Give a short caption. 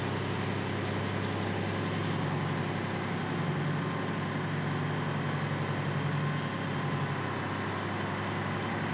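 Kioti compact tractor's diesel engine running steadily under light load as the tractor climbs onto a trailer, with a few short knocks along the way.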